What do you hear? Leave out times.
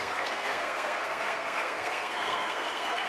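Large audience applauding steadily, with a few brief cheers on top.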